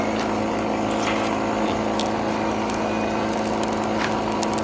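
A steady low machine hum with a few faint ticks scattered through it.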